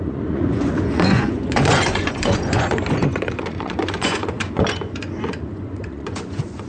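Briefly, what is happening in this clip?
Objects knocking and clattering on a wooden boat, with a clink of glass, over a low steady rumble.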